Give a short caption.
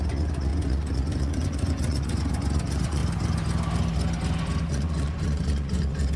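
Engine of a 1979 Chevy C70 tandem-axle grain truck idling steadily.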